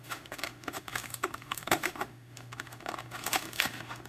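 Clear plastic blister tray clicking and crackling as it is flexed and small figure pieces are pried out of it by hand: a run of irregular sharp clicks, the sharpest about two seconds in.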